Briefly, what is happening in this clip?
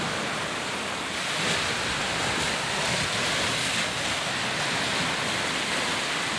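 Ocean surf washing up onto a sandy beach.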